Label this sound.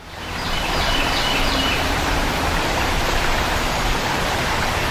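river water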